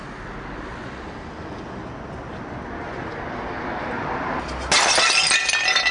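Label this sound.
flowerpot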